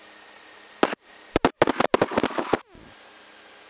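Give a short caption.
Aircraft radio and intercom feed.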